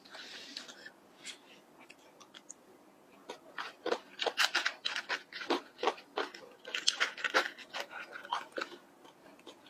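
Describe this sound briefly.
Eating sounds: chewing and crunching a mouthful of almond-topped chocolate ice cream, with sharp clicky crunches and wet mouth sounds.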